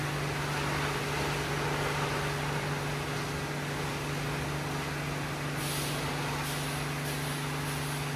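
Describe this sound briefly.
Christ Genius C160 rollover car wash running through its cycle, with a steady motor hum under a wash of noise.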